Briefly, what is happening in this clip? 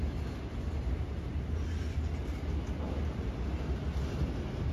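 Autorack freight cars of a Canadian Pacific train rolling past, a steady rumble of wheels on rail.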